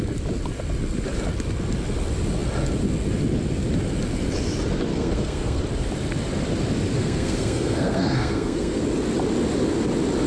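Steady low rumble of wind buffeting the microphone of a camera on a mountain bike moving fast down dirt singletrack, with the bike's rolling noise mixed in.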